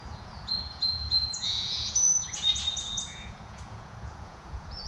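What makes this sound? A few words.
bird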